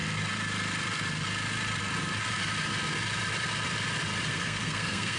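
Handheld power tool running steadily as it cuts into the rusty steel bottom of a drum, with a continuous whine; it cuts off suddenly near the end.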